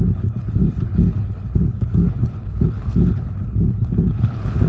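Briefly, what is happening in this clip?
Gusty tropical-storm wind and driving rain, with the wind rumbling and buffeting hard on the microphone.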